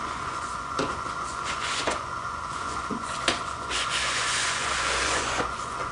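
Cardboard LP record sleeves being handled: a few light taps and clicks of card, then card sliding against card for about a second and a half, starting about four seconds in, over a steady background hiss.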